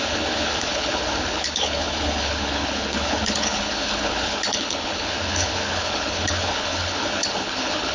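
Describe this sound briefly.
Metal spoon and fork clinking against a ceramic bowl as noodles are tossed.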